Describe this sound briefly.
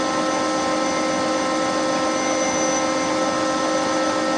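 Bosch stand mixer's motor running on high, a steady whine of several held tones, its wire whisks beating egg whites as sugar is added to bring them to peaks.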